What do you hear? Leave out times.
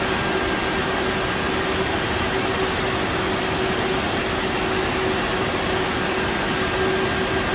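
Steady whirr of cooling fans in a room of rack-mounted network equipment, a wide even hiss with a constant hum tone running under it.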